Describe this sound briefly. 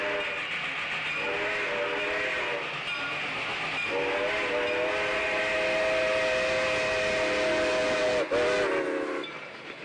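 Reading & Northern 425, a Baldwin steam locomotive, sounding its chime steam whistle in four blasts, long, long, short, long: the grade crossing signal.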